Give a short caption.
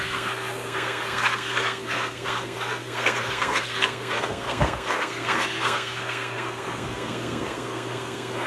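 Pet-grooming blow dryer running steadily.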